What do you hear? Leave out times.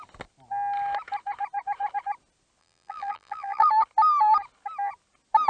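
Goose calls: rapid runs of short, even honks with a few longer held notes, in bursts separated by brief pauses.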